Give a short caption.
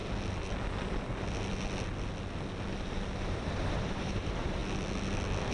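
Wind rushing over the onboard camera of an electric E-flite Apprentice RC trainer plane in flight, with the steady hum of its motor and propeller.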